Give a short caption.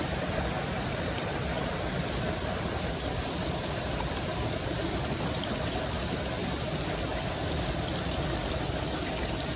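Steady rush of running water, an even wash of sound with no breaks.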